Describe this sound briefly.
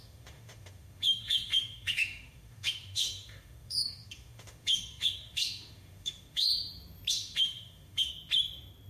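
Brown-throated sunbird (konin) calling.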